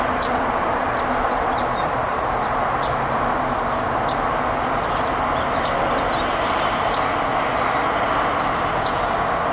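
Yellow-rumped warbler giving short, sharp chip calls, six in all, spaced irregularly one to three seconds apart, over a steady background hiss.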